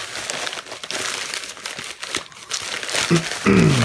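Plastic mailer bag crinkling as it is handled and a paper-wrapped package is slid out of it. Near the end there is a short, loud sound that falls in pitch.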